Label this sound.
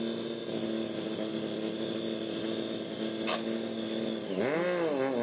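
motorcycle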